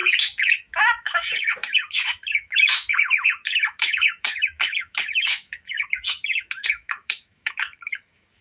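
Budgerigar warbling: a rapid, continuous stream of chirps, squawks and clicks that stops abruptly about eight seconds in.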